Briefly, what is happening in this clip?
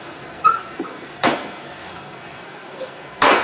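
Clay slabs being slapped and knocked down on a work table: about eight sharp knocks at irregular intervals.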